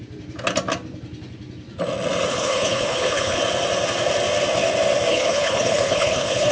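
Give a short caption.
Small benchtop metal lathe running, its motor and spindle giving a steady whine.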